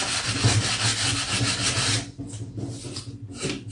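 Quick back-and-forth rubbing on a chalk-painted pine wooden frame, typical of hand-sanding. It stops suddenly about two seconds in, leaving a few fainter, separate strokes.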